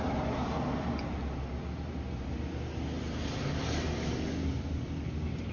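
Steady low background rumble with a faint hum and no distinct events.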